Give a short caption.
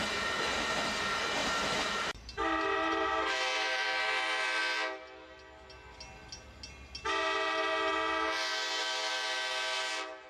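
A locomotive's multi-chime air horn sounding a series of long blasts.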